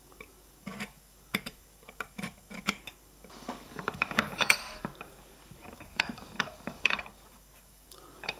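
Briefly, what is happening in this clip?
Hacksaw cutting through metal plates clamped in a bench vise.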